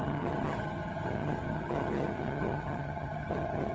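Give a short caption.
E233-5000 series electric train running, heard from inside the car: a steady rumble with irregular clacks of the wheels over rail joints.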